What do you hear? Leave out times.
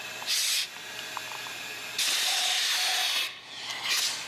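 Compressed air hissing in bursts as the air line is coupled to an adapter in a 5.7-litre Hemi's spark plug hole, pressurizing the cylinder to hold the valve shut. There are four bursts over a weaker steady hiss.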